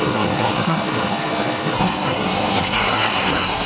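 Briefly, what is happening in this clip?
Engine and road noise inside a moving bus.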